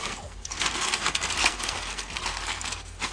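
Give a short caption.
Pink butcher paper crinkling and rustling in irregular bursts as it is folded and pressed tightly around smoked meat.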